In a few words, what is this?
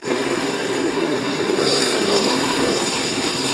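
jackhammer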